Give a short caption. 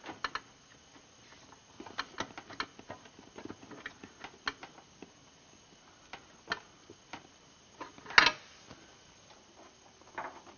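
Light clicks and taps of a hand tool on metal and plastic while fastening a Honda S2000 headlight's mounting bolts.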